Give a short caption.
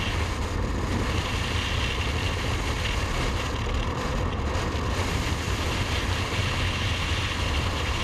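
Steady, loud rush of freefall wind blasting over a camera's microphone during a skydive.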